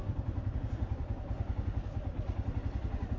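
Motorcycle engine running at low speed while the bike rolls slowly, a rapid, even low beat.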